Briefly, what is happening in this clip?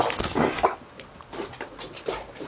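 A dog eating from glass dishes: wet licking and lapping, with kibble and teeth clicking and clinking against the glass.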